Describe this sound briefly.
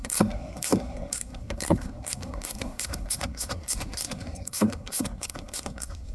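Socket ratchet clicking in quick runs while the bolt on the bottom of a generator carburetor's float bowl is worked loose.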